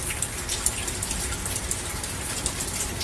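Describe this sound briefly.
Heavy rain falling steadily, a dense hiss full of close individual drops tapping, with a few brief low thumps.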